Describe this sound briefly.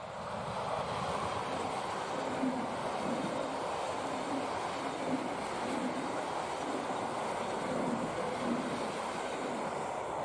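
Three coupled EN57 electric multiple units passing at speed: a loud rush of wheel and running noise with rhythmic clacking of wheels over rail joints.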